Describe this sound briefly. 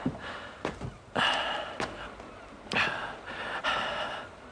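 A man breathing heavily in gasps, several short breaths in a row, with a few sharp knocks in between.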